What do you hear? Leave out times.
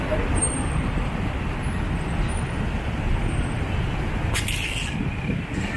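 City street ambience: road traffic of cars and trucks going past, with passers-by talking.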